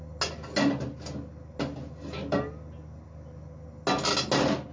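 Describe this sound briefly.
Metal non-stick wok clattering and scraping against the gas stove's pan grate as it is lifted, swirled to spread the oil, and set back down: three bursts of knocks.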